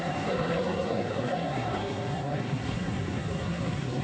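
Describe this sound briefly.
Steady low rumble of a passing electric commuter train.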